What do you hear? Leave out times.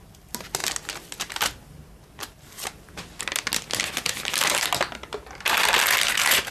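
Plastic cling film and baking parchment crinkling and rustling in irregular bursts as they are handled around a sheet of rolled cookie dough.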